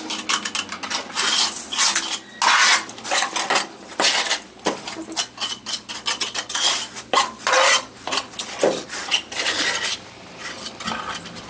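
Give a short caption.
A tiler's trowel scraping and stirring tile mortar in a plastic bucket: irregular strokes of metal against the bucket's sides, with scrapes and light knocks.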